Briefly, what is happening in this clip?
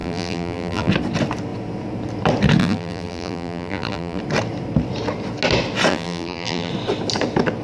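A plastic spoon stirring and scraping sticky slime in a small plastic pot: irregular soft scrapes, squishes and clicks.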